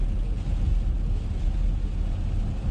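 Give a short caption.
Car driving on a wet road, heard from inside the cabin: a steady low rumble of engine and road noise with an even hiss of tyres on wet pavement.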